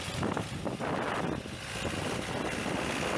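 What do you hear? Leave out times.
Case G207D four-cylinder diesel engine of a 1979 Case 580C backhoe running steadily.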